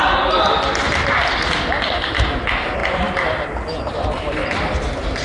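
Echoing sports-hall ambience: a murmur of voices with scattered sharp knocks and thumps, the loudest nearly two and a half seconds in.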